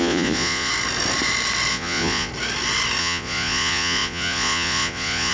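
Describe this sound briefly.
Motorized spinning cat toy running, its electric motor and gears whirring and clattering steadily as the wire wand swings the ball around.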